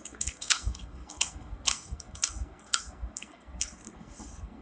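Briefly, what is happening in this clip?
Crisp phuchka (pani puri) shells being cracked open by hand and bitten: irregular sharp cracks and crunches with chewing.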